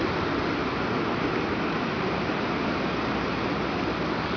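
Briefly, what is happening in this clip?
Steady rush of floodwater.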